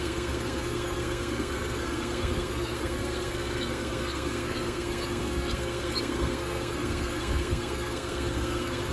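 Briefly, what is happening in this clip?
2001 York 2-ton air conditioner running steadily: a constant hum with fan noise. Faint high chirps come in short runs several times.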